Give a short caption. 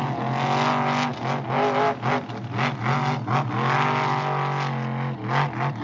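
Ford Fusion NASCAR Cup race car's V8 engine revving hard.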